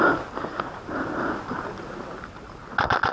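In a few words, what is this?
airsoft gun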